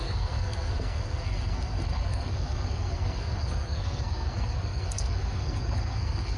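Steady high-pitched drone of insects in the forest, over a constant low rumble.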